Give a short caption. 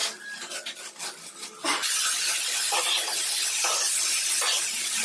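A steel slotted spoon stirring and scraping through grated carrot halwa in a nonstick pan: repeated rasping scrapes.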